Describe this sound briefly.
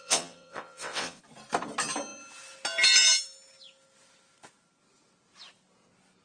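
Steel crowbar clanking and scraping against the rear leaf-spring shackle and frame while prying the shackle free of its seized rubber bushing.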